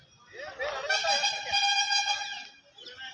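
A vehicle horn sounding one long, steady note of about a second and a half, with people's voices around it.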